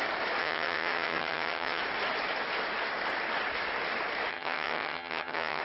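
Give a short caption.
Audience applauding.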